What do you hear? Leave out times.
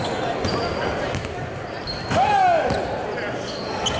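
Basketballs bouncing on a hardwood gym floor amid the chatter of players and onlookers, echoing in a large gym.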